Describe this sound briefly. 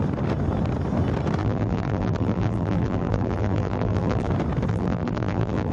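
Steady rushing wind noise buffeting the phone's microphone, with no pauses or changes.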